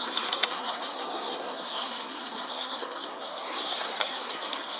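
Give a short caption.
A flock of Eurasian tree sparrows chirping constantly, many short calls overlapping into a steady chatter, over a steady low background noise.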